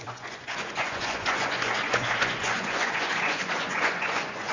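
Audience applauding: many people clapping, swelling quickly at the start and thinning out near the end.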